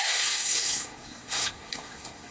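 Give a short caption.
Power tool spinning a cup brush against a bicycle frame to strip off old paint: a high motor whine with a hissing scrub, its pitch dipping each time the brush is pressed onto the tube.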